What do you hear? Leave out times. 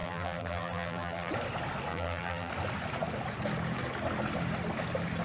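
Steady running water, like a small stream or trickle.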